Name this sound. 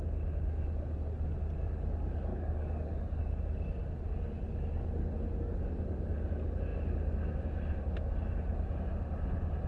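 vehicle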